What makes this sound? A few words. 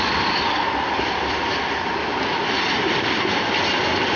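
diesel locomotive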